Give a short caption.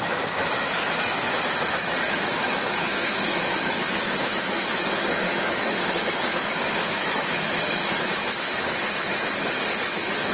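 Union Pacific freight train rolling past at close range.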